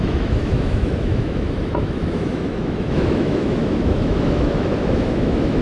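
Wind buffeting the microphone over the steady wash of ocean surf below the pier.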